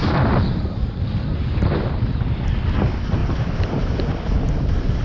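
Wind buffeting the microphone during a fast downhill ride on snow, a steady low rumble. Over it come hissing scrapes of edges carving across the snow, the loudest about half a second in and more roughly once a second after.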